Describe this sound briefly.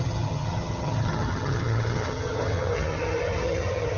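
Two drag-racing cars launching from the starting line and accelerating down the strip.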